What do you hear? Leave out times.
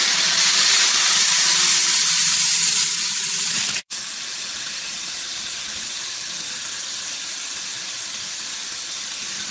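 CNC wood lathe cutting a spinning wooden bowl blank.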